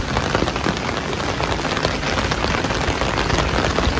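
Heavy rain pattering densely on a clear plastic umbrella overhead, many separate drop taps over a steady wash, with one sharper tap right at the start.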